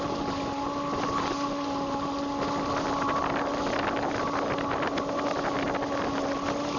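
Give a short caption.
Outboard motor of a small fishing boat running at trolling speed.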